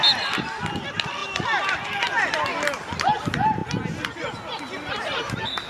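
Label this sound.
voices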